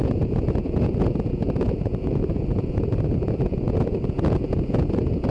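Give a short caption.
Wind rushing and buffeting over the microphone on a motorcycle at cruising speed. It is a loud, fluttering, low rumble with no break.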